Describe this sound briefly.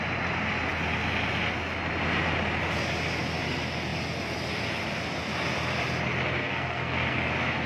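Kubota rice combine harvester's diesel engine running steadily as the machine drives and turns on its rubber tracks, a continuous loud mechanical drone.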